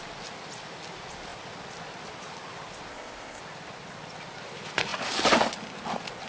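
Hand scooping wet clay out of a plastic bucket: a short, loud squelching scrape about five seconds in, followed by two smaller ones. Before it, only faint outdoor ambience with light ticks.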